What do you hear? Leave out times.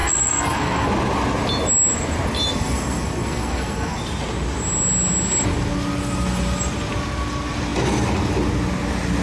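A high-reach demolition excavator's diesel engine running while its jaw crushes a concrete building, with a few crunches of breaking and falling concrete, mixed with passing road traffic.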